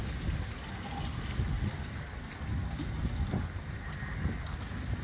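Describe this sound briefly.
Wind buffeting an outdoor microphone, an uneven low rumble that rises and falls throughout, with faint voices in the distance.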